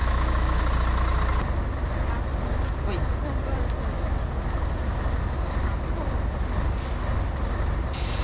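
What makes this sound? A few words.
bus engine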